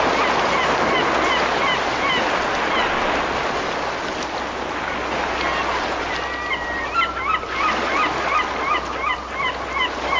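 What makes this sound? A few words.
seagull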